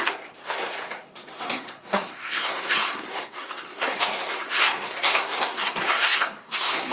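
Latex twisting balloons (260s) squeaking and rubbing against each other and against the hands as they are twisted and handled, in an irregular run of squeaks.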